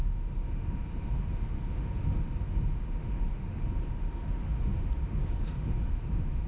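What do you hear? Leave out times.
TTC streetcar running along its rails.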